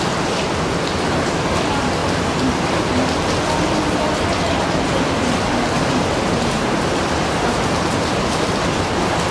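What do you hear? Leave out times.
Steady rain falling on the glossy leaves of a flowering shrub: an even hiss with single drops striking the leaves close by.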